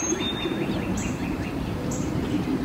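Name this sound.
jet airliner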